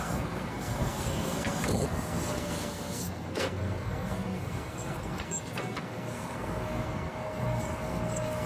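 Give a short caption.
Forklift being driven and steered.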